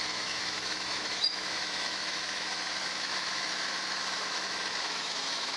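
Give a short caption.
Ford LGT14D garden tractor's three-cylinder diesel engine running steadily while the tractor moves.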